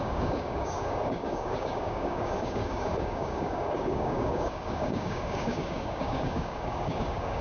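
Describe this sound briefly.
Passenger train running on the rails, heard from a carriage window: a steady rumble of wheels and running gear.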